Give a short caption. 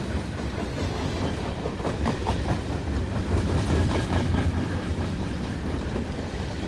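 Freight cars of a long freight train rolling past at speed: boxcars, open-top cars and tank cars. Their steel wheels make a steady rumble with a clickety-clack over the rail joints, swelling and easing as the cars go by.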